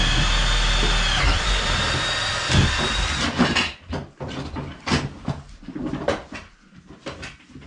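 A power tool's electric motor running steadily with a high whine that dips in pitch twice as it takes load, then stops a little before halfway. Scattered sharp knocks and clicks of tool and material handling follow.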